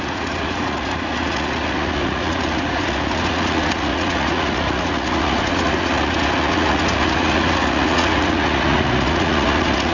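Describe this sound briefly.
Flash-butt rail welding under way on a Plasser & Theurer APT 1500 RA welding machine: a dense, steady crackling from the welding head as the rail ends are flashed, over the steady running of the machine's engine.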